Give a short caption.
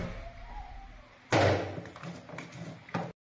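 A large kitchen knife chopping through chicken pieces onto a plastic cutting board.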